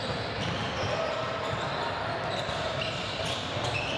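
Basketball bouncing on a hardwood gym floor during play, with indistinct voices in the echoing hall.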